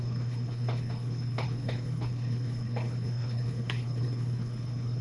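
Pokémon trading cards handled by hand: a scattering of light, irregular clicks and slides of card stock as one card is moved aside for the next, over a steady low hum.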